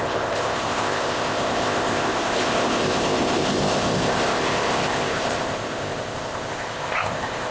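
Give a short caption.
Ocean surf washing onto a beach.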